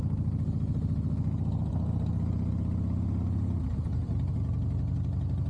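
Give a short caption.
Harley-Davidson Softail Heritage Classic's V-twin engine and exhaust running while ridden, its pitch rising and falling with throttle changes.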